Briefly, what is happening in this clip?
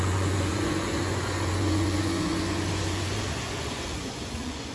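Los Angeles Metro Local city bus pulling away and driving off.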